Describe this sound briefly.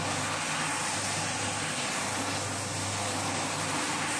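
Single-disc rotary floor scrubber running its brush through a shampoo-foamed shag rug: a steady motor hum with scrubbing noise.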